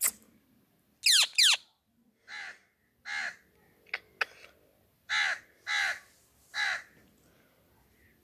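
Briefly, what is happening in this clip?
Rose-ringed parakeet calling: a run of short harsh squawks.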